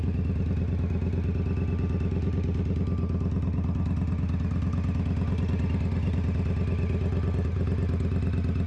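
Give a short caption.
Indian Scout Sixty's liquid-cooled V-twin idling steadily through an upgraded aftermarket exhaust, with a deep, even note.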